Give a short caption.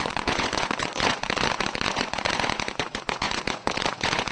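Gold crackling volcano, a 13-inch ground fountain firework, going off: a dense, rapid crackle of popping stars that starts suddenly.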